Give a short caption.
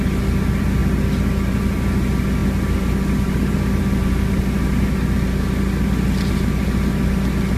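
Steady mechanical hum made up of several fixed tones, broken by a few brief crackling noises.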